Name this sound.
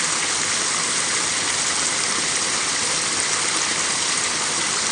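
waterfall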